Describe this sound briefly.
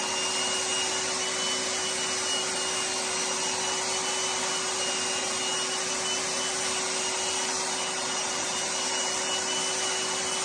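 Electric drywall sander running steadily while sanding down dried plaster, a constant motor noise with a high whine that wavers slightly in pitch.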